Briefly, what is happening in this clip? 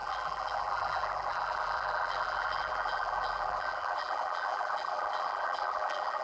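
HO-scale Rapido ALCO PA diesel model running along the track, pulling freight cars: a steady running noise with a thin high whine.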